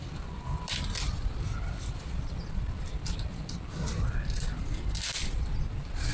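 Tall dry grass stalks rustling and snapping as they are grabbed and pulled by hand: a string of short, crisp crackles about a second apart.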